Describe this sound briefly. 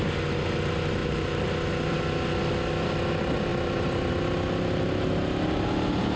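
Sport motorcycle engine running at road speed under heavy wind rush, its pitch falling and rising with the throttle.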